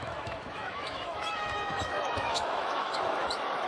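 A basketball being dribbled on a hardwood court, a series of short knocks, over steady arena crowd noise with some shouting voices.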